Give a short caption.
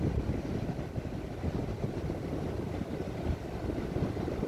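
Strong wind buffeting the microphone in irregular gusts, a low rumbling flutter over the hiss of breaking surf.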